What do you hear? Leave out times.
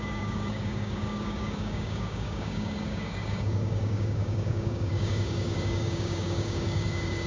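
Case combine harvester running steadily while cutting soybeans, its diesel engine giving a deep, even drone over the noise of the threshing.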